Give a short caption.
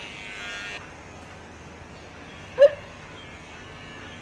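Electric hair clipper buzzing steadily.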